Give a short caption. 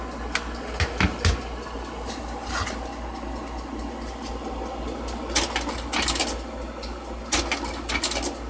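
Kodak Carousel 4400 slide projector changing slides on command from a wireless remote.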